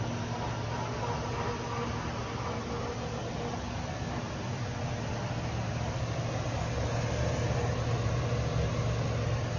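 Carbonization plant machinery running, with a centrifugal blower: a steady low hum under a rush of air, a little louder near the end.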